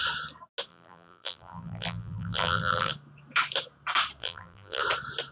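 Short scraping strokes and small clicks of a blade shaving down a soldered jumper wire on a circuit board, trimming where it sticks up too high. A faint low hum runs underneath.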